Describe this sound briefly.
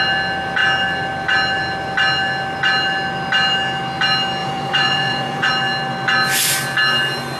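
A departing GO Transit diesel push-pull train's running noise fades away.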